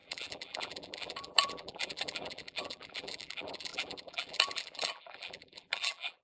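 Dog-mounted action camera rattling and knocking in its vest harness as the dog runs through dry grass, with grass brushing against the housing and a few sharper clinks. The noise dies away about five and a half seconds in.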